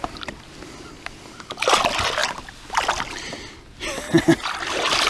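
Water splashing at the side of a boat as a bass is released and kicks away, in bursts about two seconds in and again near the end. Two quick knocks come just before the last splashing.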